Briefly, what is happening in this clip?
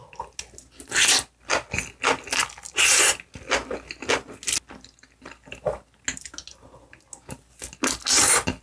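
Close-miked mukbang eating: a person chewing and biting big mouthfuls of spicy noodles.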